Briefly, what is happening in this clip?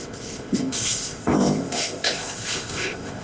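Wooden spatula scraping and rubbing across a nonstick tawa in short strokes while spreading ghee over a paratha.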